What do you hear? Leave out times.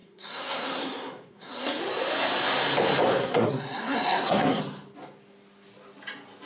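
Cordless drill/driver driving a screw into the panel on the wooden frame. A short burst comes first.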